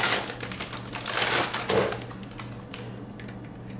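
Plastic food packaging crinkling and crackling as it is handled and opened. It is densest in the first two seconds, with a sharp crackle just before two seconds in, then only a few light clicks.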